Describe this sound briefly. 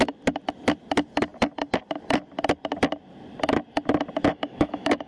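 Bicycle gear at the handlebars rattling as the bike rolls over the road.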